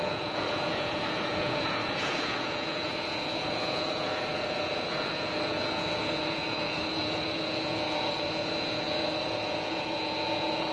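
Three-screw stretch film extrusion line running: a loud, steady machine drone with constant humming tones and a thin high-pitched whine over it.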